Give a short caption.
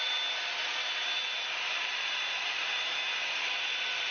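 Revlon hot-air dryer brush running steadily as it dries hair: an even fan rush with a constant high whine from its motor.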